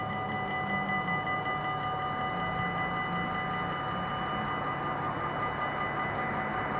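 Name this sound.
crossing bell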